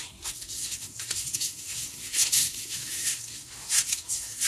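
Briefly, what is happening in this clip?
Disposable plastic gloves crinkling and rubbing as hands press and shape ground meat around cheese cubes: faint, irregular soft crackles.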